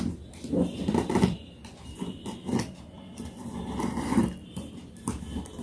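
Scissors cutting and scraping along the packing tape of a cardboard box in irregular snips and rustles, with a sharp click near the end.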